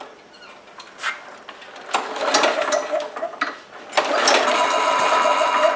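Briggs & Stratton lawnmower engine pull-started twice, firing and running for a second or two each time before dying. It is slow to keep running because it is flooded.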